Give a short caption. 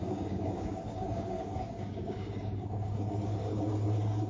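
Calcutta electric tram running on its rails, heard from inside the car: a steady rumble and rattle of wheels and body.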